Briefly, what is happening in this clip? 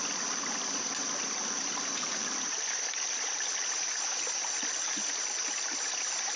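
Steady forest ambience: the even rush of running water, with a continuous high-pitched drone above it.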